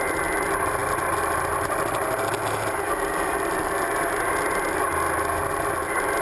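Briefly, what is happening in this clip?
Suzuki DL1000 V-Strom's V-twin engine running under way, heard from on board the motorcycle, its note rising and falling a little with the throttle.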